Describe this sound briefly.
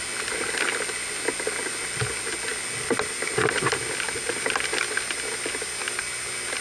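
Hurricane wind and rain making a steady noise.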